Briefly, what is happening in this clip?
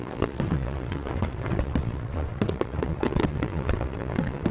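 Fireworks display going off.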